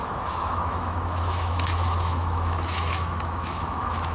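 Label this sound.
plant rustling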